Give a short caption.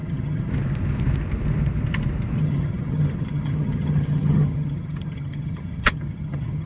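Car cabin noise while driving: a steady low engine and road rumble, with scattered sharp clicks and rattles as the car rolls over a rough dirt road.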